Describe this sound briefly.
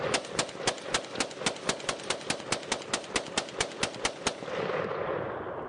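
AK-pattern pistol firing four strings of rapid shots.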